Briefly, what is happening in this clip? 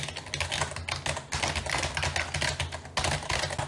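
Fast, irregular typing on a computer keyboard.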